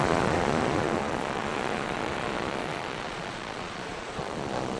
塘後沙灘, Beigan Township - In the beach
Sound wave, In the beach
Zoom H6 +Rode NT4